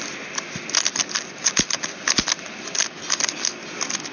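Magnetic Valk 3 Power M speedcube being turned fast in a timed solve: a quick, irregular run of sharp plastic clicks as the layers snap around.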